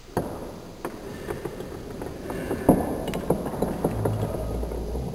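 Plastic pieces of a broken-apart V-Cube 6 puzzle clicking and clattering as they are handled on a wooden table, in many scattered sharp clicks. A low hum comes in about four seconds in.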